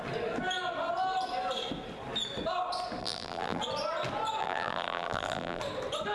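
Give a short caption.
Basketball game sounds in a gym: the ball bouncing on the hardwood floor over steady, indistinct crowd chatter, echoing in the large hall.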